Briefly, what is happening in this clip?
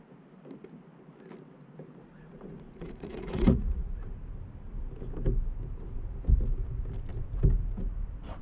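Scattered small clicks and knocks of hands working on a foam RC floatplane's fuselage and fittings.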